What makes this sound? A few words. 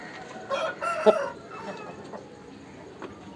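rooster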